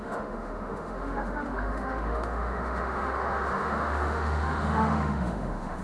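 A road vehicle passing close by: a low engine and tyre rumble that builds from about one and a half seconds in, is loudest around five seconds, then drops away. Voices chatter in the background.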